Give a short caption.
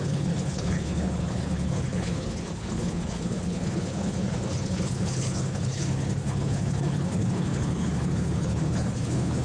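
Double-decker bus engine idling, heard from inside the passenger saloon.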